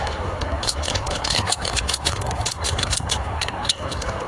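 Hand-squeezed plastic pipe cutter clicking as it is worked through yellow polyethylene gas pipe: a quick, irregular run of sharp clicks from about a second in, ending just before four seconds when the cut is through.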